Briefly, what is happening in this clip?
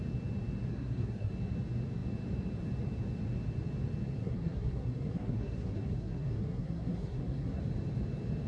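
Steady jet cabin roar inside a McDonnell Douglas MD-88 climbing after takeoff, its rear-mounted Pratt & Whitney JT8D turbofans giving a deep, even rumble. A thin high whine sits above it, coming and going.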